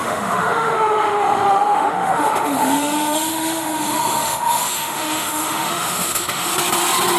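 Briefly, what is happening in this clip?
Drift car's 2JZ straight-six engine revving hard, its pitch repeatedly rising and falling as the throttle is worked through a drift, with tyres squealing and hissing as they spin.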